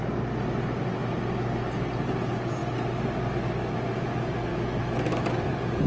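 1966 Admiral Royal 106 window air conditioner running: a steady hum with the rush of its blower fan. It is working normally on a full refrigerant charge with its replaced fan motor. The rush grows louder and rougher near the end.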